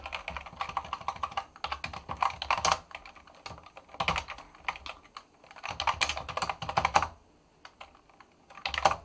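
Computer keyboard typing in quick bursts of keystrokes, broken by a pause of about a second and a half near the end before a last short burst.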